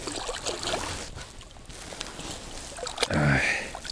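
Scattered small splashes and sloshing in shallow river water as perch on a wire stringer flap at the water's edge. A brief voice sound comes about three seconds in.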